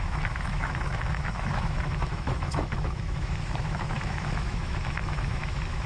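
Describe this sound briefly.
Wind buffeting an action camera's microphone on a moving e-mountain bike: a steady low rumble, with the rough crunch of tyres rolling over gravel on top.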